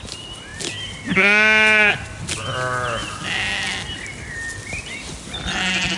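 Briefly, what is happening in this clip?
Zwartbles sheep bleating.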